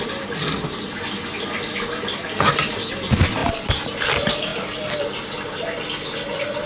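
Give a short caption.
Metal detector handled and switched on: a few sharp clicks and knocks of the plastic control box in the hand.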